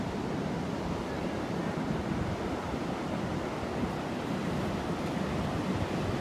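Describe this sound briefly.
Ocean surf breaking on a sandy beach, a steady wash of waves, with wind on the phone's microphone.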